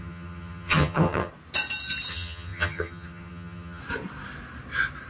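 A metal fork dropped onto a hard floor: a quick cluster of knocks, then a brief bright metallic ring and clink as it settles, with one more small click after.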